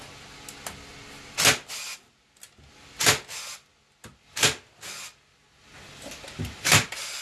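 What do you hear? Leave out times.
Electric staple gun firing staples through wire mesh into a wooden frame.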